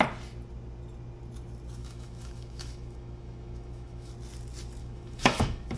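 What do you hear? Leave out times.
Chef's knife slicing an onion into rings on a plastic cutting board.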